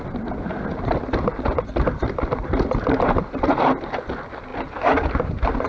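Mountain bike rolling fast over rough, stony trail: a dense, irregular clatter of tyres on loose rock and the bike's parts rattling, over a low wind rumble on the microphone.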